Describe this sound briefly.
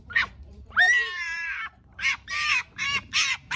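Husky puppy's high-pitched vocalising: a few short cries.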